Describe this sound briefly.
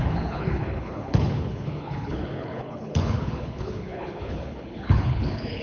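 Indoor volleyball play in a large gym: repeated sharp smacks of the ball being hit and bouncing on the gym floor, with players shouting and calling to each other.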